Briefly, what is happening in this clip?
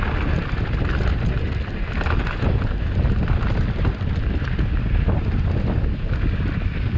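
Wind buffeting the microphone over the rumble of a Polygon Siskiu T7 full-suspension mountain bike rolling downhill over loose rocky gravel, with scattered clicks and knocks from stones and the bike rattling.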